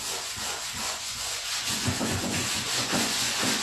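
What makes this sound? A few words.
cloth rubbing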